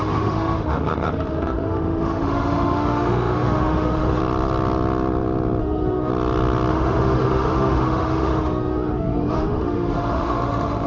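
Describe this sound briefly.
Dirt bike running with no muffler, only the bare exhaust pipe, its engine revving up and down as it is ridden, with wind buffeting the helmet camera.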